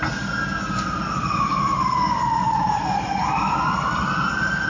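An emergency-vehicle siren wailing: one slow wail that falls in pitch over about three seconds, then rises again.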